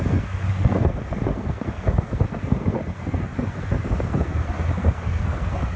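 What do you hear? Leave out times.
Boat engine running steadily at cruising speed, a constant low hum, with water rushing and spraying along the hull.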